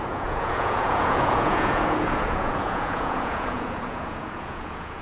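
A vehicle passing on the road: its tyre and engine noise swells to a peak about one and a half seconds in, then fades away.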